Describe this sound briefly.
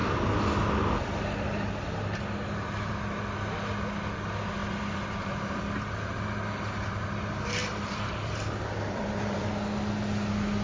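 Asphalt paver's diesel engine running steadily at work.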